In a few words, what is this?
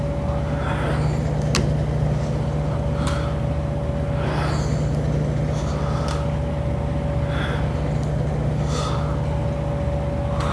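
cable machine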